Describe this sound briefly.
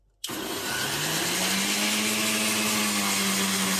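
Electric blender grinding granulated sugar into icing sugar in a stainless-steel blade jug: a few clicks as the jug and lid are fitted.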